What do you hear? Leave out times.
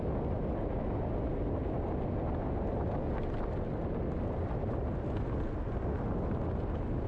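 Steady wind rumble buffeting the microphone of a camera mounted outside a moving vehicle, mixed with the vehicle's road noise on a dirt and gravel road.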